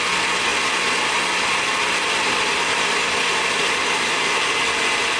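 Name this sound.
blender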